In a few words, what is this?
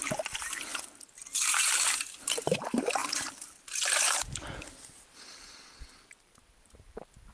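water scooping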